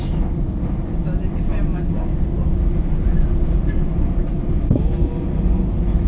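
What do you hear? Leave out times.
Steady low rumble of a high-speed train in motion, heard from inside the carriage.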